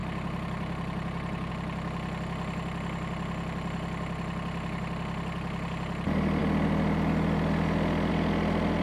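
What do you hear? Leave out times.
Compact tractor engine running steadily at idle, a low even hum.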